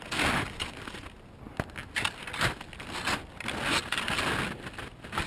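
Fischer cross-country skis sliding and crunching through soft snow on a downhill run, in uneven swishes with a few sharp clicks.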